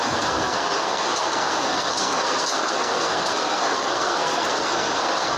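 Storm rain falling steadily, with scattered faint ticks of drops striking nearby.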